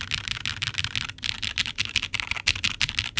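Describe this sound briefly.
Fast typing on a WK Lilac CW60 mechanical keyboard (half polycarbonate plate, no foam, L&F Techno Violet switches lubed with 205g0, GMK Striker keycaps).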